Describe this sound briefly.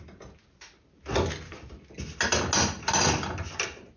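Metal hand tools and fittings handled on a metal workbench.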